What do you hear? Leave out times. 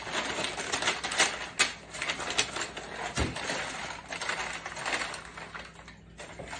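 Grease-soaked butcher paper and aluminium foil crinkling and rustling as a rack of smoked beef short ribs is unwrapped, with many sharp crackles.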